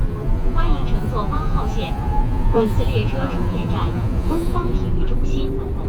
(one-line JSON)
{"title": "South Xizang Road, Shanghai - Line 8(Shanghai Metro)", "date": "2013-12-01 13:04:00", "description": "from Laoximen Station to South Xizang Road Station, Binaural recordings, Zoom H6+ Soundman OKM II", "latitude": "31.21", "longitude": "121.48", "altitude": "11", "timezone": "Asia/Shanghai"}